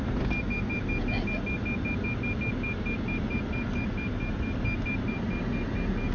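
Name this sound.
parking sensor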